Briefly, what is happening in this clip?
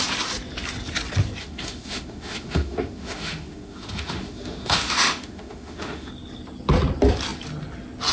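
Wet sponge full of detergent being squeezed: scattered squelches and crackles.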